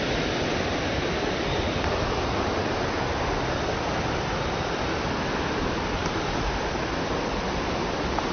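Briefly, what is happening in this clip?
Steady rushing of a nearby waterfall, an even wash of falling water with no break.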